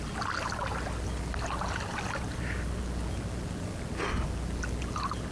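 Shallow seawater sloshing and splashing around the camera as someone wades and works through seagrass, over a steady low rumble. There are scattered small splashes and clicks, and a louder splash about four seconds in.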